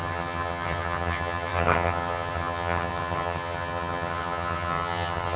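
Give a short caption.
Steady low rumble of distant traffic.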